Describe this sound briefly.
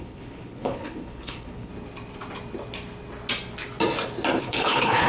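Metal fork and knife clicking and scraping against a plate while eating: a few scattered clinks.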